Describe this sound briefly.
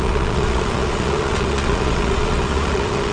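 Steady machine drone with a constant hum, the running noise of shop equipment such as fans, with a couple of faint clicks as the plastic door trim panel is handled.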